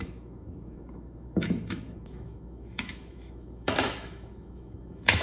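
Scattered sharp clicks and knocks of a metal punch and tongue-and-groove pliers working the base plate of a polymer Glock extended magazine against a wooden table. There is a short scrape about three and a half seconds in and the loudest knock near the end.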